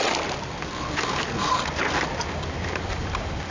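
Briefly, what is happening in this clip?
A hooked carp thrashing at the surface, making a run of irregular water splashes.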